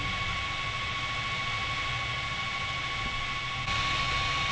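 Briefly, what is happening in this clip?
Voxelab Aquila 3D printer running while printing: a loud, steady whir with a constant high whine.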